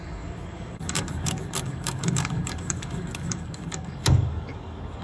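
Small metal parts clicking and clinking in quick succession for about three seconds as levers are fitted to a tilt steering column. Then two separate knocks follow, the second the loudest, over a low steady hum.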